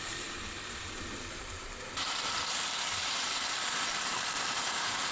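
Lemon slices frying in butter in a nonstick pan, a low sizzle. About two seconds in it jumps to a louder, hissier sizzle as asparagus fries in the pan.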